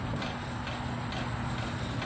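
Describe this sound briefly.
Garage door opener, mounted sideways, pulling two wooden sliding barn doors shut.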